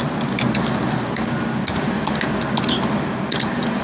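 Typing on a computer keyboard: a run of irregular key clicks, with a few sharper, louder keystrokes among them.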